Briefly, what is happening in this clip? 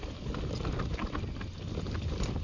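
Wind buffeting the camera microphone on a fast mountain-bike descent, over the tyres rolling across loose gravel and stones.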